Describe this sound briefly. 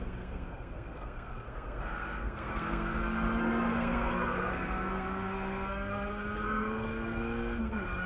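Mazda Miata race car's four-cylinder engine at speed, heard from inside the cockpit.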